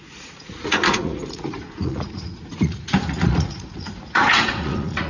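Draft-horse harness being taken off: irregular knocks and rattles of the harness's metal hardware and leather, with a few louder clanks, as the horse shifts its hooves.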